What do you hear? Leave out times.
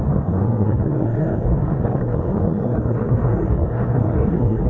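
Kawasaki Ninja 250R's parallel-twin engine running steadily while the bike cruises, mixed with wind rushing over the microphone.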